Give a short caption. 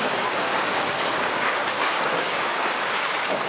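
Multi-storey brick building collapsing: masonry and rubble crashing down in a continuous dense clatter with many sharp cracks.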